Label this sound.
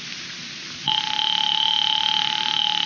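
telephone ring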